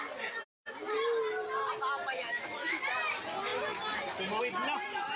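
Crowd of people talking and calling over one another in overlapping chatter. The sound cuts out completely for a moment just after half a second in.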